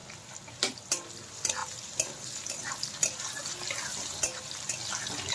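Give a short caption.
Potato and carrot cubes frying in hot mustard oil in a steel kadai: a steady sizzle with many sharp clicks and scrapes as a metal spatula stirs them.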